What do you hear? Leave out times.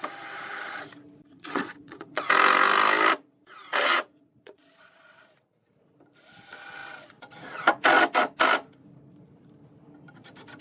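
Hitachi cordless drill and a cordless impact driver run in repeated short bursts, drilling pilot holes and driving screws into wooden hull panels.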